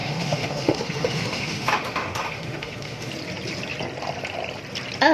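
Water running from a kitchen sink tap into a cup, with a few light knocks. A short wavering pitched sound near the end.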